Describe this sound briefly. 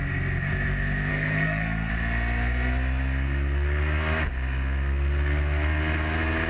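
Ducati 999's V-twin engine heard from the bike itself at speed: revs climb and fall through the corners, with sudden drops in pitch at gear changes. A heavy wind rumble on the microphone runs underneath.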